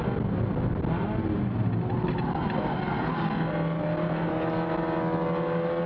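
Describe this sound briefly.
Spec Miata's four-cylinder engine racing, heard from inside the stripped cockpit.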